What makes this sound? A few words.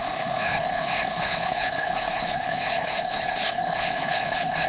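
engraving tool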